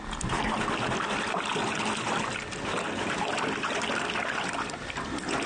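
Water trickling and splashing steadily.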